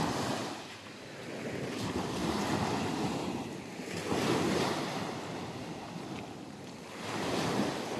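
Small sea waves breaking and washing up a sandy beach, the surf swelling and fading in about four surges, with wind rumbling on the microphone.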